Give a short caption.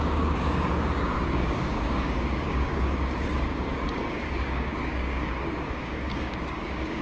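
Road traffic on a city street: cars and heavier vehicles passing with engine hum over a steady low rumble.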